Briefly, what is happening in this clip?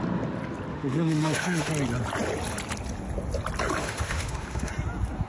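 A large drum splashing at the water's surface beside a boat hull.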